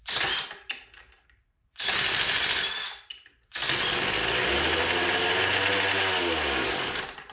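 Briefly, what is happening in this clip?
Small Poulan Pro leaf blower two-stroke engine running on nitromethane RC car fuel, revving in a series of short bursts with quieter gaps between.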